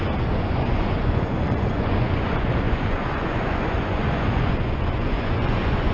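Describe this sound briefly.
Wind rushing over a helmet-mounted microphone at riding speed, with a Triumph Street Triple's inline-three engine running underneath.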